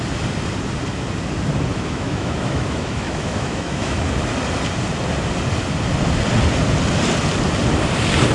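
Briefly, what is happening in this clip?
Ocean surf breaking on a beach.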